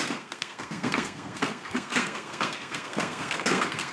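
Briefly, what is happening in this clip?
Hail coming down hard, a dense, irregular clatter of hailstones striking the ground and nearby hard surfaces, rising and falling in strength.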